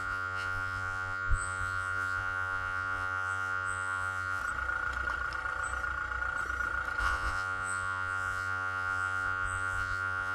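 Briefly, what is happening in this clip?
Radio-controlled scale Kobelco excavator at work.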